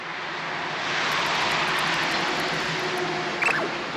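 Jet airliner flying low overhead: a loud, steady roar that builds over the first second and holds, with a low hum underneath.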